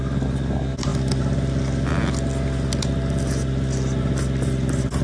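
A small engine running with a steady hum. Two sharp clicks, about a second and three seconds in, come from a fillet knife cutting a pike on a wooden board.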